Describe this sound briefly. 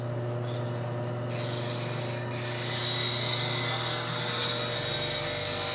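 Steel City bench grinder running with a steady motor hum while the top bevel of a steel Boxmaster negative rake scraper is sharpened against the spinning wheel.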